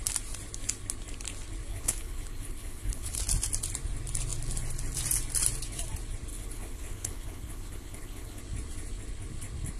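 Thin plastic parts bag from a Tamiya kit crinkling as it is handled, a run of small sharp crackles that thins out in the second half, over a steady low hum.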